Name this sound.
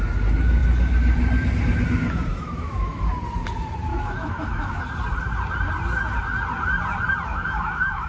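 siren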